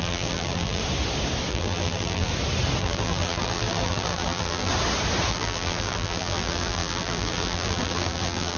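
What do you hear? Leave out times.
Huka Falls: the Waikato River's white water pouring through a narrow rock channel, a loud, steady rush of water with a deep low end and no let-up.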